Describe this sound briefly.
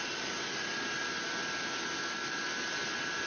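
Steady machinery hum and hiss of a running steel tube mill's roll-forming line, with a constant high whine over it.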